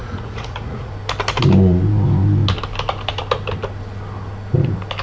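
Typing on a computer keyboard: quick irregular runs of key clicks as a name is entered. A brief low hum sounds about two seconds in.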